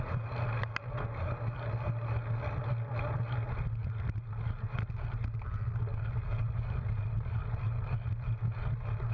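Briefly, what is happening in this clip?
Cyclocross bike ridden at race pace: a steady low rumble of tyres and wind on the microphone, with constant small rattles and clicks from the bike over the rough ground.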